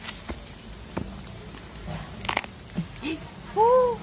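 A cassava stem being wrenched back and forth in the soil, giving a few scattered sharp cracks and knocks, the loudest about two and a half seconds in. Just before the end comes a short vocal sound that rises and falls in pitch.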